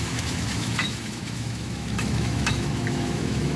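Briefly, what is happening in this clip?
Chive cakes frying in a wide pan of hot oil: continuous sizzling and crackling spatter over a steady low rumble.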